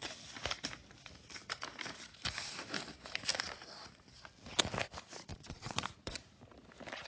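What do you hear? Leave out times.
Paper rustling and crinkling as sheets are handled, with scattered irregular clicks and taps.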